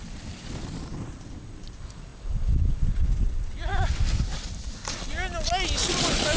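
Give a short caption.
Snowboard sliding and scraping over snow with wind on the microphone.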